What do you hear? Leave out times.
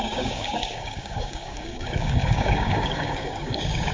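Scuba diver breathing through a regulator underwater: a hiss on each inhale.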